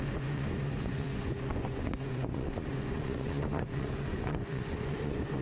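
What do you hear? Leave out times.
Snowmobile engine running steadily at cruising speed, its pitch rising and falling a little with the throttle, with wind noise on the microphone.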